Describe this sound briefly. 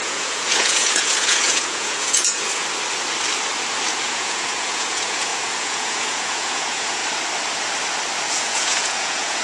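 Steady rushing of a mountain creek and waterfall.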